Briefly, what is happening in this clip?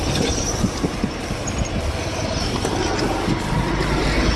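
Loud, steady wind rumble on the microphone of a moving camera, mixed with road noise.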